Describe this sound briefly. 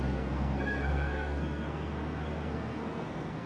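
Busy city street traffic: a steady wash of passing cars and tyre noise.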